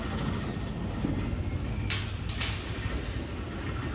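Low, steady rumble of wind and street noise on a handheld phone microphone carried at walking pace, with two brief swishes about two seconds in.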